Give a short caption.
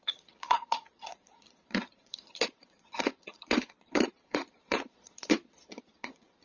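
Close-up crunching as a person bites and chews chalk.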